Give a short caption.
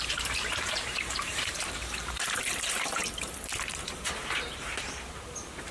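Hands washing chunks of raw pork in water in a metal bowl: sloshing, trickling and splashing, with small clinks against the bowl.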